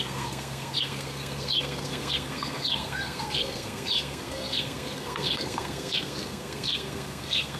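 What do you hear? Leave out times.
A bird calling over and over.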